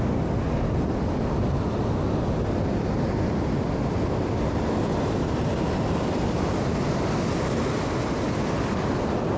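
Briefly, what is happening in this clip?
Ocean surf breaking on a rocky shore.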